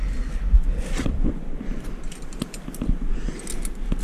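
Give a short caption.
Trad climbing rack of cams and carabiners clinking on the harness, with hands and rock shoes scraping the rock of a crack during a lead climb: a scattered string of small clicks and rustles over a low rumble.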